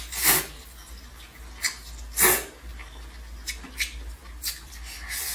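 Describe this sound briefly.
Close-miked eating sounds: a person slurping vermicelli noodles off steamed mussel shells and chewing. About five loud sucking slurps are spread through, between many small wet mouth clicks, over a steady low hum.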